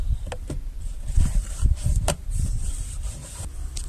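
A new pleated cabin air filter being fitted by hand into its housing: its frame rubs and scrapes against the plastic, with a few sharp clicks and taps, the clearest a little past two seconds in.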